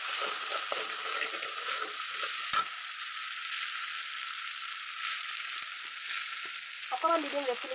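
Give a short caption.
Onion and ground-spice masala sizzling in hot oil in an aluminium kadai, with a metal spoon stirring it, scraping the pan bottom in short spells and clicking against the metal now and then.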